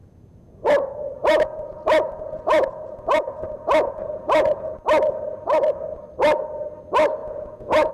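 A dog barking in a steady rhythm, about one and a half barks a second, starting about half a second in.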